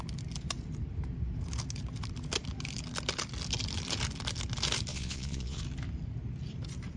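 Clear plastic shrink-wrap being torn and peeled off a small cardboard box, with many sharp crinkling crackles that are densest in the middle. A steady low rumble runs underneath.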